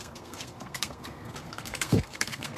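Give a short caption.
Long-haired Chihuahuas moving about and licking close to the microphone in a wire pen make a run of irregular clicks, scratches and rustles.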